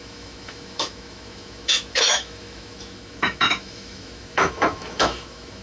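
Hard objects clinking and clattering like dishes or cutlery being handled: a faint click, then two loud clatters about two seconds in, two more about three and a half seconds in, and three near the end.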